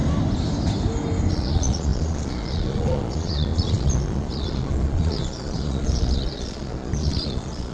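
Birds chirping over and over in short, high calls, over a steady low rumble of outdoor background noise.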